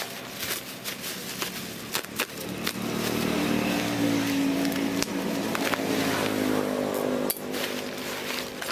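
Bubble-wrap plastic crinkling and rustling as it is pulled open by hand, with scattered sharp crackles. A steady low drone runs under it for a few seconds in the middle and then stops.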